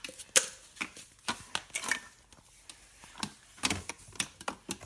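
Small toy pieces being handled, making a run of irregular light clicks and knocks.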